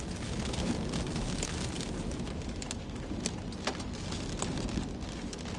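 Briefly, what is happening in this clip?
Hurricane wind and wind-driven rain beating on a vehicle, heard from inside: a steady rushing hiss full of sharp ticks of drops striking the windshield.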